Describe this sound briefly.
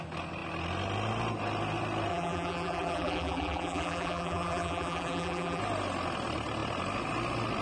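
Belarus 510 tractor's diesel engine running under load while pulling a tillage implement through the soil. Its pitch rises and falls as the load changes.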